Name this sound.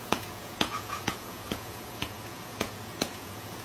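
clicks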